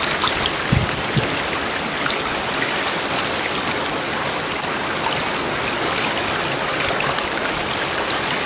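Gentle seashore water sound at a rock pool: a soft, steady wash with faint scattered drips and trickles. Two short low thumps come about half a second in.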